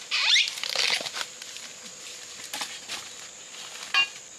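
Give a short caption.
Machete hacking at bamboo stems.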